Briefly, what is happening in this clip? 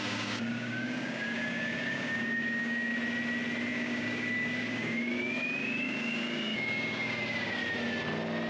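543 cubic-inch big-block V8 of a Plymouth Superbird running on a chassis dyno under throttle.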